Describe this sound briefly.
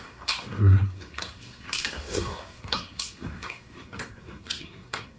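Spoons and chopsticks clinking lightly against ceramic bowls during a meal, with scattered chewing sounds.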